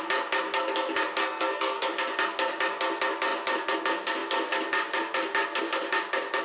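Body hammer tapping the steel flange of a 1962 Studebaker 289 oil pan against a metal backing piece: quick, even blows, about six or seven a second, each with a metallic ring. The taps are flattening dimples that screws pressed into the pan rail when they were overtightened on a cork gasket.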